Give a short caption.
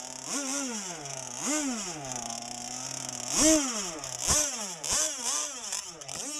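Small two-stroke gas engine of a radio-controlled mono racing boat, revved in a series of short throttle blips that each rise and fall.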